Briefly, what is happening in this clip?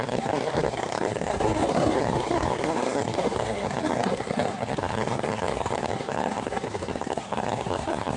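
A 26-metre fireworks string hung beneath a festival balloon is firing off, a loud, dense, unbroken crackle of firecrackers.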